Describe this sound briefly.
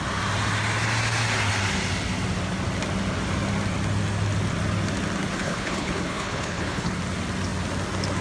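Wind-driven rain beating on a car, heard from inside the cabin over the low hum of the idling engine.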